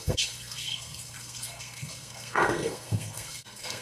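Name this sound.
cry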